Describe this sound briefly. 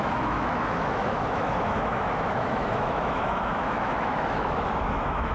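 Jet engines of a Ryanair Boeing 737 taxiing, a steady rushing hum.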